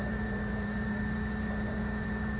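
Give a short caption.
Fire engine's engine running steadily to drive its water pump while a hose line is flowing: a constant mechanical drone with a steady whine over it.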